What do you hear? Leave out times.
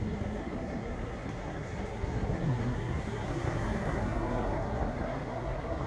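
Steady rumble of wind and city traffic picked up by a helmet-mounted camera on a moving bicycle.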